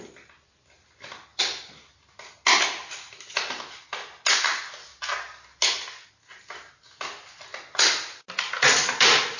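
Pomeranian puppy chewing and shoving a plastic bowl on a tiled floor: irregular clattering knocks and scrapes of plastic on tile, about one a second and bunched and loudest near the end.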